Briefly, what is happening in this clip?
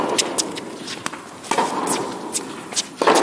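Tennis rally on an indoor hard court.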